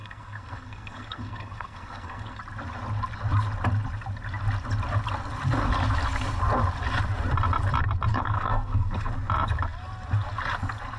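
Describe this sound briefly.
Wind buffeting the microphone over water rushing and slapping against the hull of a VX One sportboat under sail in a chop.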